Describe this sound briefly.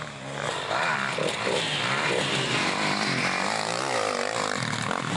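Motocross bike engines revving hard, their pitch climbing and dropping again and again with the throttle and the gear changes, over a steady hiss.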